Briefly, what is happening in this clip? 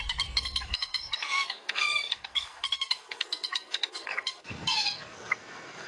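Recorded calls of a rail-family waterbird, the 'trích' of a bird-trapping lure track: a steady run of short clicking notes.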